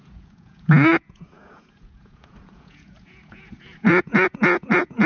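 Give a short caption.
Mallard duck call blown close by.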